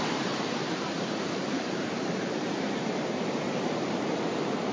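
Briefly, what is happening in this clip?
Ocean surf on a sandy beach: waves breaking and foam washing up over the sand as a continuous rushing noise.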